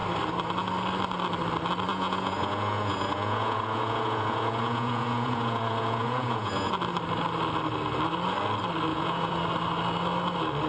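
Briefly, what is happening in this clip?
Open-wheel formula race car's engine heard onboard, its revs rising and falling repeatedly with sudden drops in pitch at gear changes, over a steady rush of wind noise.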